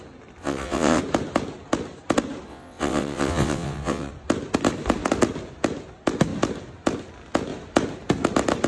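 Fireworks display going off: a rapid string of sharp bangs from bursting aerial shells, two or three a second, with a brief lull just after the start.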